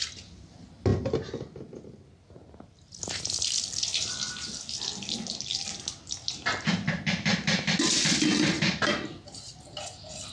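Water being poured and sloshed in steel bowls and a pot while rice is washed, with a sharp knock about a second in and the loudest splashing about eight seconds in.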